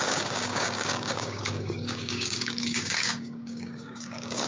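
Plastic bag of kerupuk crackers crinkling as a hand rummages in it, with the crisp crackle of the dry crackers. It eases off a little past three seconds in and picks up again near the end.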